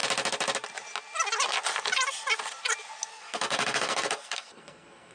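MAPP gas torch flame running with a fast, regular crackle, heating a seized steel pedal assembly to free its roll pin. It cuts off abruptly near the end.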